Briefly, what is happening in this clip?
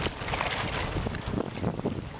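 Wind buffeting the microphone in an uneven low rumble, over water splashing and churning at the edge of a shallow pond.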